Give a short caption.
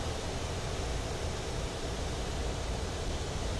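Steady rush of airflow inside a glider's cockpit while it climbs on aerotow, a loud, even hiss with a low rumble underneath.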